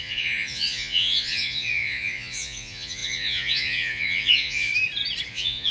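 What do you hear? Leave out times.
A chorus of many small songbirds chirping and singing at once, dense and continuous with overlapping high calls.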